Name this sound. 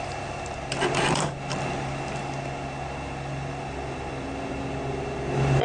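room hum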